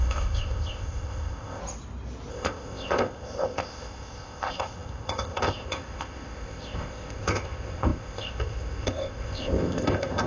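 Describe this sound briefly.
Metal cutlery clinking and scraping against china plates and tea glasses as cake is cut and eaten.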